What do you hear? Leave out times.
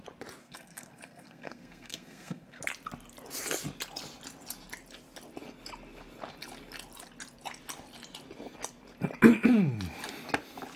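Close-miked chewing and biting of crispy, chewy glutinous-rice sweet-and-sour pork (guobaorou): a steady run of small wet clicks and crunches.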